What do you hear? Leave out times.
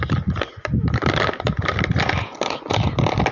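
Crayons clicking and rattling against each other and against a plastic tray as a hand rummages through them.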